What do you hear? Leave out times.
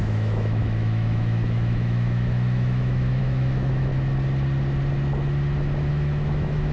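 Motorcycle engine running on the road with wind rushing past, its pitch climbing slowly as the bike picks up speed.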